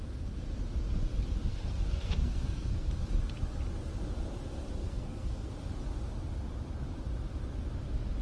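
Wind buffeting the microphone: a steady low rumble over a faint wash of water, with a couple of faint ticks about two and a half and three and a half seconds in.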